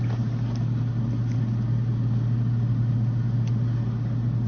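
Steady low background hum, with a few faint clicks as the plastic spring clamps and phone are handled.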